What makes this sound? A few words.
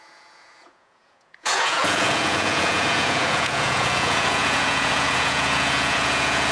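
motorcycle engine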